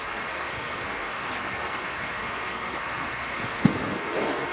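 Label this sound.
background hiss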